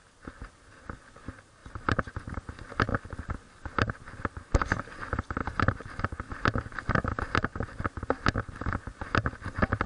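Footsteps on a concrete sidewalk, landing at an even pace of about one a second. They begin about one and a half seconds in, over a steady rustle.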